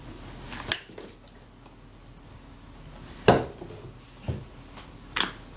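A few sharp, light clicks and taps of small tools and parts being picked up and set down on a work surface, spread apart by quiet room tone.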